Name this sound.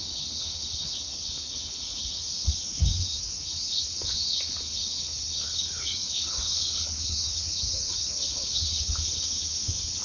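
cicada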